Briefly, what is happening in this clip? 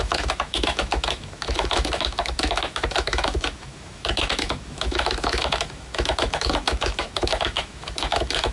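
Typing on a ROYCHE Disney Mickey Mouse retro membrane keyboard with round typewriter-style keycaps.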